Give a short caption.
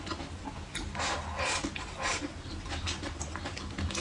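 Close-miked eating sounds: irregular wet mouth clicks and chewing of braised pork, with light clicks of wooden chopsticks picking at food in a ceramic bowl.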